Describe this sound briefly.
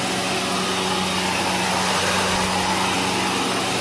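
Kenmore Progressive upright vacuum cleaner running steadily as it is pushed back and forth over carpet, its motor humming under a constant rush of suction. It is sucking up debris from the carpet.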